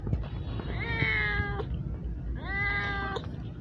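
Two high, drawn-out meows from very young kittens, each about a second long. The first comes about half a second in, the second just under two and a half seconds in.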